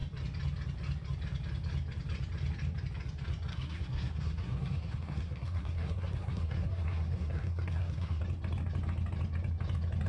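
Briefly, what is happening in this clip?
1950 Buick Special's engine idling steadily, a loud low exhaust rumble with a fast, even pulse.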